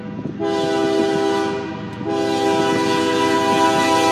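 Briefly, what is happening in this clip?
Multi-chime air horn of a BNSF diesel freight locomotive blowing in long and short blasts.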